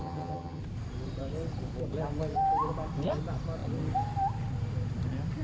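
Baby macaque giving two short, clear coo calls, each a single note that steps up in pitch, about a third of the way in and again about a second and a half later. A steady low background noise runs underneath.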